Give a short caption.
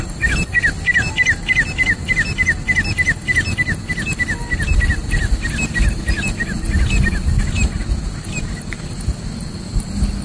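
Grey francolin calling.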